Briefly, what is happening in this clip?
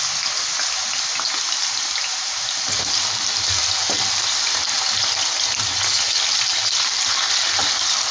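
Potato wedges frying in shallow oil in a stainless steel pan: a steady sizzle, with a few light clicks and scrapes of a slotted spoon turning them in the pan.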